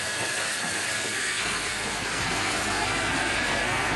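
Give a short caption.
Flip-top cap closing machine running at high speed: a steady, dense clatter of rapid mechanical clicks over a continuous hiss, with a faint steady whine.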